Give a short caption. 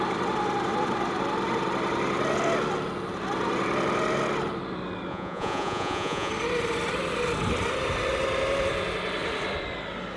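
Engine sound of a radio-controlled scale tipper truck, a recorded diesel played through its sound module.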